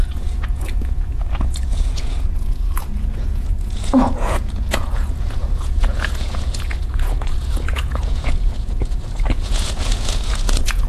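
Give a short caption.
Close-miked chewing of syrupy French toast: many small wet mouth clicks and smacks as it is bitten and chewed.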